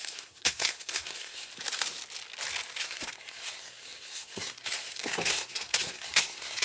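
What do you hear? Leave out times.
Wooden rolling pin working pie dough under a covering sheet, the sheet crinkling and rustling continuously, with a few sharp knocks.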